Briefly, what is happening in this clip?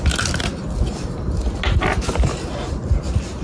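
Plastic spoons scraping and clicking in plastic tubs as slime is stirred, with scattered light clicks and taps of small plastic containers being handled.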